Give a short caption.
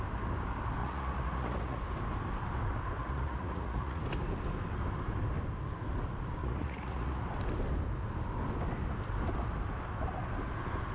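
Steady freeway traffic running alongside, heard over a low wind rumble on the microphone of a bicycle moving at about 20 mph.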